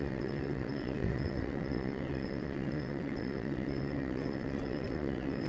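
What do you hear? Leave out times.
Crickets chirping.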